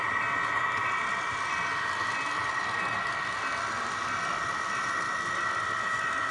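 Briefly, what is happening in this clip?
Sound decoder of an Atlas SD40 O-scale model locomotive playing a diesel engine running sound through its onboard speaker.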